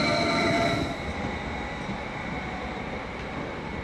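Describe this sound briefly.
Stadler Flirt 3 electric multiple unit pulling out and passing close by. Its electric whine rises in pitch as it accelerates, and it grows loud as the cars go past.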